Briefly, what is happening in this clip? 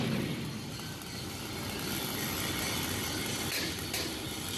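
MIG welding on steel plate with a Fimer TM500 welder: a steady crackle and hiss from the arc, with four loud thumps echoing through the metal shop.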